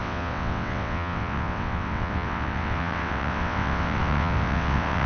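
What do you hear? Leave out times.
Steady road traffic noise from a busy multi-lane highway, a constant wash of passing cars and tyres with no single vehicle standing out.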